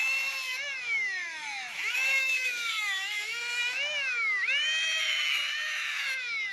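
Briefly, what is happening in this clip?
Small DC motor of a mini cordless angle grinder whining at high speed while its abrasive disc grinds a thin steel pin. The pitch sags several times as the motor is loaded and climbs back as the load eases.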